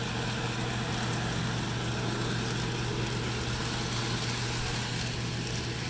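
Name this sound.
machinery hum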